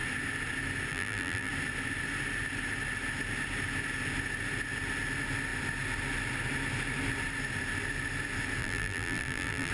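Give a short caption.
Helicopter in flight: steady engine and rotor noise with a high, steady whine.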